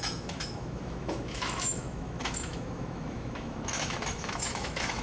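Small metal bolts and nuts clinking against each other and a plastic box as they are picked out and handled: irregular light metallic clicks in clusters, at the start, about one and a half seconds in and again around three and a half to four and a half seconds in.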